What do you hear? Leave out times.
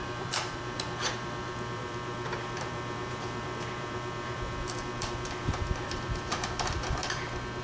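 Scattered clicks and knocks of metal parts and tools being handled in an open amplifier chassis, over a steady low hum.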